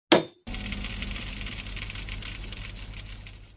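A single sharp click, then about three seconds of faint hiss with a low hum that cuts off suddenly.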